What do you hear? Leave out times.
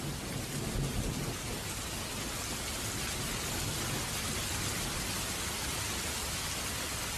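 Steady rain falling.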